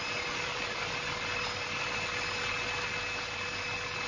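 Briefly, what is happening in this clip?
Helicopter cabin noise: a steady engine drone with rushing air.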